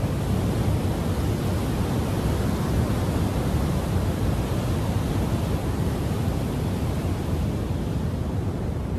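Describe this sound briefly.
Loud, steady rush of the Waikato River's white-water rapids at Huka Falls, an unbroken wash of water noise.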